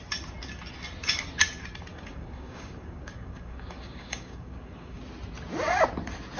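Nylon webbing and plastic buckles of a harness waist belt being fastened and adjusted: a few sharp clicks, the loudest about one and a half seconds in, then a rasping zip of webbing pulled through the buckle near the end.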